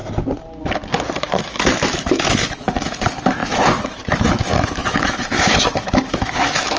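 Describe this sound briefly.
Foil wrappers of 2020 Bowman Chrome trading-card packs crinkling and rustling as the packs are handled and sorted into stacks, along with the light scrape and tap of cardboard boxes being moved.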